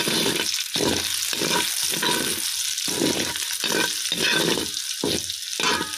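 Metal ladle scraping and stirring chopped garlic, onion and ginger around a hot wok, about two strokes a second, over a steady sizzle of the aromatics sautéing in oil.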